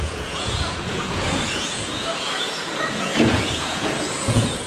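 Several 1/10 scale electric short course RC trucks racing together, their motors whining up and down in pitch over the tyre noise. There are a couple of sudden thumps, the loudest about three and a half seconds in.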